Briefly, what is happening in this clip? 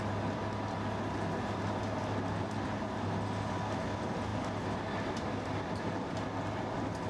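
Electric train standing still, its onboard equipment giving a steady low hum with a few faint constant higher tones.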